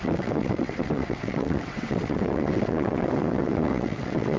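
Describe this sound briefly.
Wind buffeting the microphone in gusts over the steady rush of a fast glacial river.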